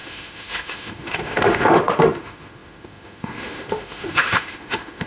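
A cardboard box set and a paper booklet being handled on a table: a cluster of knocks and rustles about two seconds in, the loudest part, then softer rustling about four seconds in.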